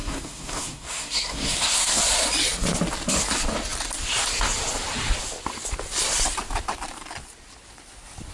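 Soft rustling and scratching of terry-towel bedding in a plastic tub, with scattered small clicks and knocks; it dies down near the end.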